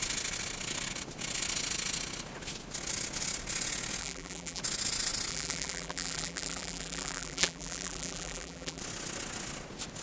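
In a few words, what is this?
marker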